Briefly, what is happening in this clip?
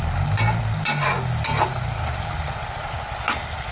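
Steel spatula scraping and clacking against a wok as pumpkin leaves are stirred, over the steady sizzle of the greens simmering uncovered to dry off their water.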